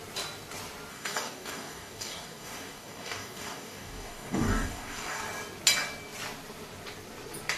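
Steel ladle scraping and clanking against a steel kadai while stirring frying masala, in irregular scrapes and taps. A heavier knock comes about halfway through, and the sharpest clank about five and a half seconds in.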